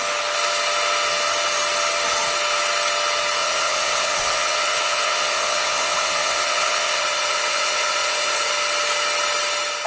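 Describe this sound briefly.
SawStop 1.75 hp Professional Cabinet Saw running with a steady, high whine while ripping plywood into strips.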